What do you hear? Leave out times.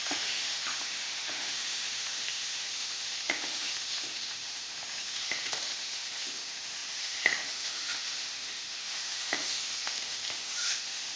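Turmeric-coated fish pieces frying in hot oil in a pan: a steady sizzle dotted with small pops and clicks.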